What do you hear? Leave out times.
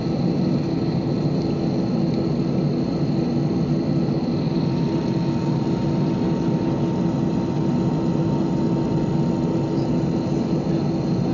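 Airbus A319 jet engines running steadily, heard inside the cabin as an even hum while the airliner taxis.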